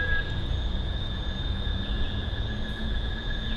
Cruz das Almas, BA, Brasil - Mata de Cazuzinha
Captação feita na Mata de Cazuzinha, zona de preservação em Cruz Das Almas-Bahia. Captacao feita com um PCM DR 40
Bahia, Brazil, 2 March